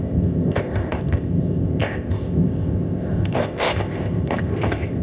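Soft wet squishes and a few scattered light clicks as raw, achiote-marinated pork chunks are handled and piled onto banana leaves in a baking tray, over a low steady room hum.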